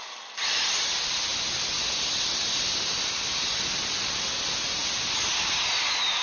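Bosch GKS 140 circular saw's motor test-run with no blade fitted, after the carbon brushes were refitted. Still winding down from a brief start, it is switched on again a little under half a second in. It runs at full speed with a high whine for about four and a half seconds, then is switched off and spins down with a falling whine. It runs freely, the sign that the reassembly is good.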